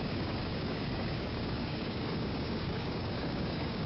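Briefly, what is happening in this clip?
Open road buggy running at steady cruising speed, its engine heard through a loud, even rush of wind on the microphone.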